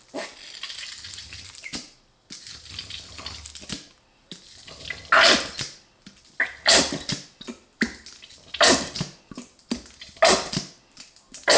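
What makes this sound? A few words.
dog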